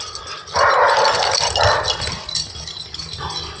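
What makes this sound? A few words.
dog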